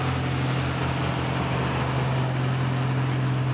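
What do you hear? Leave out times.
John Deere 4020's six-cylinder engine running hard under load while pulling a weight-transfer sled.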